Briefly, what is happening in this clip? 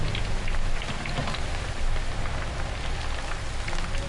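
Sev (gram-flour noodles) deep-frying in hot oil in a large iron kadhai over a wood fire: a steady crackling sizzle full of small pops as the sev is turned with a slotted spoon.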